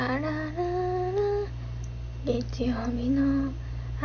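A young woman humming a tune softly to herself, held notes that step and glide up and down, in two phrases with a short break in the middle.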